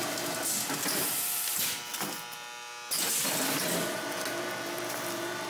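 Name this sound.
L-sealer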